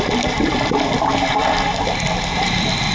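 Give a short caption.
A scuba diver breathing through a regulator underwater.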